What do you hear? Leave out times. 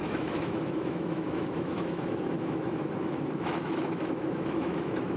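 Airbus A330 landing, heard inside the cabin: steady engine and airflow noise.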